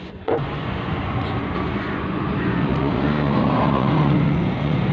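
A sharp click about half a second in, then a steady mechanical running noise with a low hum, like a motor or engine, that grows slightly louder.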